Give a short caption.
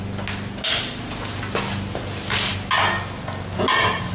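Irregular metallic clinks and knocks of hand tools and engine parts as the recoil starter is unfastened and lifted off a Tecumseh lawnmower engine, each with a brief ring.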